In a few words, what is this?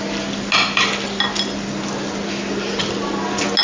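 spoon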